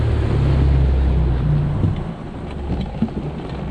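Boat motor running under way with wind and water rushing, a steady low engine note that eases back about halfway through.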